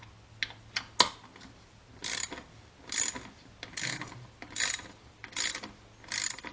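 Hand ratchet wrench with a socket extension clicking through repeated back-strokes, a little under one a second, as bolts are run down on top of the engine. A few single sharp clicks come first, the loudest about a second in.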